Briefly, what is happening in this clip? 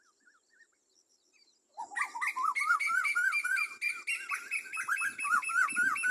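Asian koel calling.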